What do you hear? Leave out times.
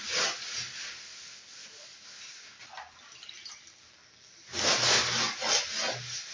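A cloth rubbed back and forth over the wooden slats of a table shelf, in three bursts of scrubbing with short pauses between.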